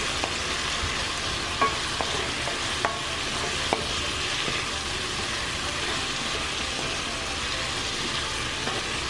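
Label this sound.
frying food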